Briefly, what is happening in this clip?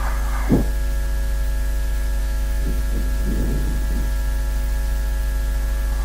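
Steady electrical mains hum, with a few faint brief rubbing sounds as a whiteboard is wiped clean and written on.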